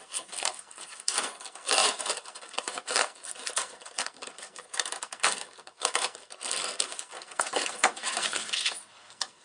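Small cast-metal kit fittings and nails clinking and rattling in a plastic compartment tray as the parts packet is opened and handled, in many quick irregular clicks.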